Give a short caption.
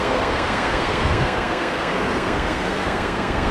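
Small waves washing steadily onto a sandy shore, with wind gusting on the microphone underneath.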